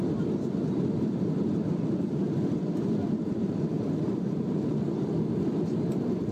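Cabin noise of a Boeing 737-800 on the runway, heard from a window seat over the wing: a loud, steady low rumble of its CFM56 turbofan engines and rushing air, with a faint steady whine above it.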